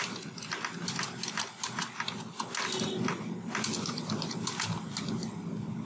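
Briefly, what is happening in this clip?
Typing on a computer keyboard: irregular runs of key clicks with short pauses, over a faint steady low hum.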